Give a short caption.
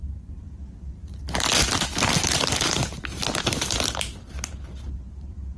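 Clear plastic pastry wrapper crinkling and tearing in irregular handfuls as it is pulled open.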